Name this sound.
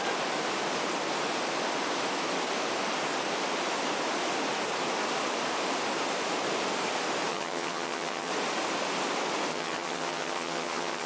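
river rapids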